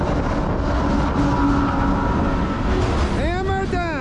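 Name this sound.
train horn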